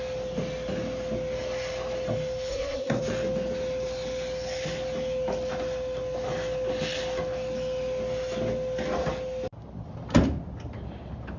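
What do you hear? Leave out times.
Vacuum cleaner running with a steady whine, its hose nozzle scraping over a car's floor pan and sucking up dirt and debris in crackles.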